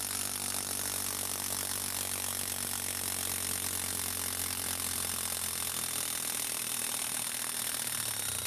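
Bosch 12-volt impact driver hammering steadily as it backs a long timber screw out of a wood stump. It stops abruptly near the end.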